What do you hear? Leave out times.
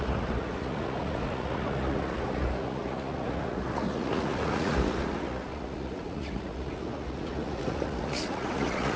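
Sea surf breaking and washing against jetty rocks, a steady rushing, with wind buffeting the microphone.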